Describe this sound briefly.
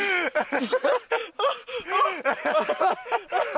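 People's voices: rapid, excited exclamations that the speech recogniser could not make out, broken by a few short, sharp breaths or gasps.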